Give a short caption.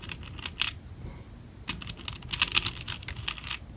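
Small plastic beads clicking against each other and the plastic compartments of a bead organizer box as fingers rummage through them, in scattered clusters of light clicks.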